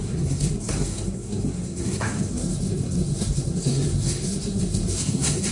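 Disposable plastic food-prep gloves rustling as hands scoop and shape mashed potato, over a steady low hum, with a soft thump on the table near the end.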